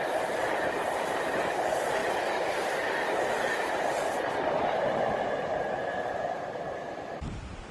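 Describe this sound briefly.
Double-headed Class 88 and Class 68 locomotives passing at speed.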